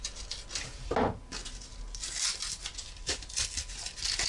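A knife slitting and hands tearing open a plastic blister pack: scratchy crackling and tearing of the plastic, with one sharp snap about a second in.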